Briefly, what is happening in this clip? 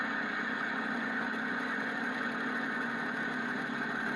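Simulated P-51 Mustang piston-engine idle played through the model's Mr. RC Sound V4.1 speakers, steady while the propeller turns slowly on the ground.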